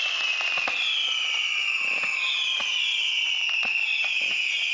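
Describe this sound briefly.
Fireworks going off.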